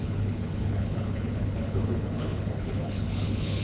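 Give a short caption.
A steady low hum under an even background noise.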